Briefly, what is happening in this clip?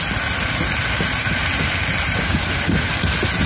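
Onions and spice paste sizzling as they fry in a curry pot, a steady hiss.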